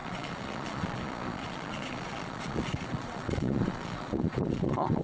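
A steady outdoor rush of wind on the microphone with distant traffic. In the second half there are a few soft knocks, and a muttered "huh" comes near the end.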